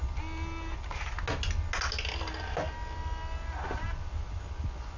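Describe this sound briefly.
Several sharp clicks or taps at irregular intervals, over a low steady hum.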